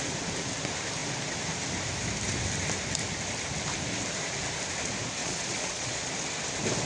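Rain falling steadily in a thunderstorm, an even hiss of rain on wet paving and leaves.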